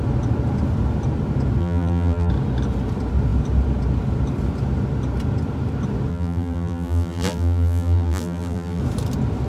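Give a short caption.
Car driving at a steady speed, heard inside the cabin: a continuous low engine and road rumble.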